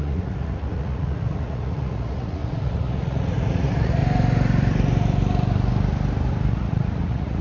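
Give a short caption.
Road traffic: a steady low rumble.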